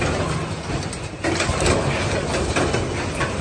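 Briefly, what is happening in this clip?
Automatic power-cord processing machine running, its pneumatic heads and indexing clamp conveyor clattering and clicking continuously.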